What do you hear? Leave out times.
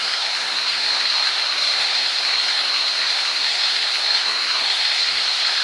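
Waterfall.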